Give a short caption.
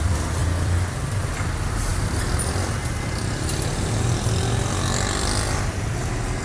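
Street traffic.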